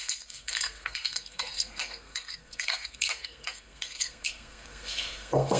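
A spoon clinking and tapping against a small dish, a rapid run of sharp clicks as vanilla is shaken out into a mixing bowl, followed by a couple of louder knocks near the end.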